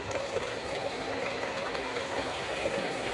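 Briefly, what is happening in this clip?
H0-scale model trains running on the layout's track. It is purely mechanical wheel-and-motor running noise, since the locomotive has no sound module.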